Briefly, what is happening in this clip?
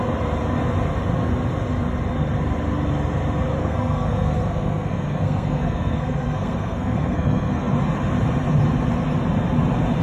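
Rake of passenger coaches rolling past on the track behind Class 55 Deltic D9000 'Royal Scots Grey', a steady rumble of wheels on rail.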